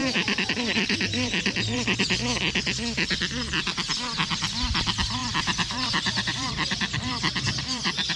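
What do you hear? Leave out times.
A hand-tame stork calling nonstop with a rapid, rasping, bleat-like call while it crouches with its wings spread and drooped.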